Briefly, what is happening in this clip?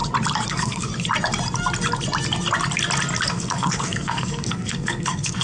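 A hand swishing and splashing water in a bowl, mixing paint into it. It makes a steady run of quick, irregular little splashes and drips.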